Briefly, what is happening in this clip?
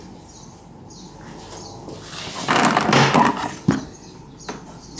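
Tumble dryer door being handled.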